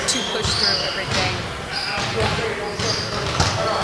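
Basketballs being dribbled on a court in the background, irregular low thumps, with faint voices in the room.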